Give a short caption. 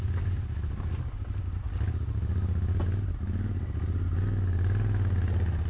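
Royal Enfield Interceptor 650's 648 cc parallel-twin engine running while the bike is ridden over a dirt trail, the revs rising and falling with the throttle.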